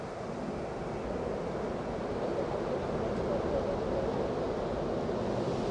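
Jet airliner engine noise: a steady rushing rumble with no clear whine, growing slowly louder.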